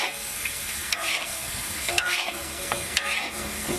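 Mutton sizzling as it fries in a large black wok, stirred with a metal spatula that scrapes and rings against the pan about once a second.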